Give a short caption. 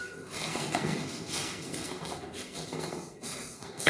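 Paper being folded and creased by hand against a tabletop: uneven rustling and crinkling with a few sharp crackles and taps.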